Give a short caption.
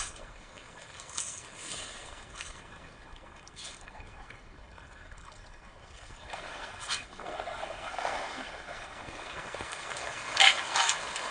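Hybrid pangasius catfish splashing and thrashing at the pond surface in a feeding frenzy over pelleted feed: many sharp slaps and splashes over a steady churning of water.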